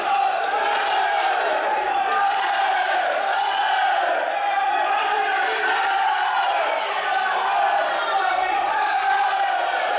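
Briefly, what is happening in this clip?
Kickboxing crowd shouting and calling out continuously, many voices overlapping, with a few sharp knocks among them.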